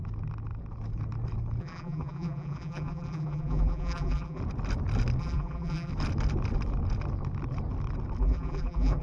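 Car driving on a rough unpaved dirt road, heard from inside the car: a steady engine drone with frequent knocks and rattles as it goes over the bumps.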